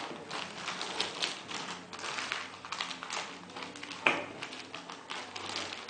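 Bamboo sushi rolling mat wrapped in plastic film, clicking and rustling under the hands as a sushi roll is pressed and rolled: a quick, irregular run of light taps, with one sharper knock about four seconds in.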